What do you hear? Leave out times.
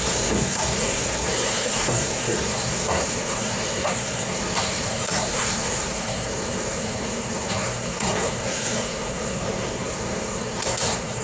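Chopped leafy greens sizzling in a frying pan while a spatula stirs them.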